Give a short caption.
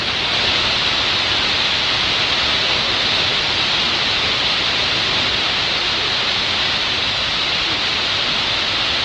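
Large multi-tiered waterfall: the steady rush of falling water, loud and even, without a break.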